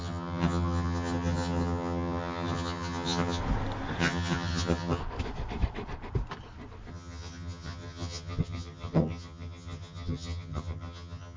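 German shepherd panting up close, with metal clinks and jingles from its leash clip, chain lead and tags as it is handled.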